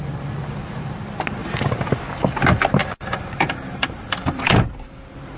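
Clicks and knocks from the plastic interior trim of a 2002 BMW M3 as it is handled. The glovebox lid and its latch are being worked, and the sharpest knock comes near the end.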